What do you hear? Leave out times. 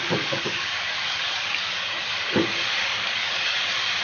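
Food sizzling steadily as it fries in a metal wok.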